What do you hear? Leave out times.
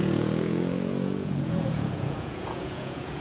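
A motor vehicle's engine passing close by.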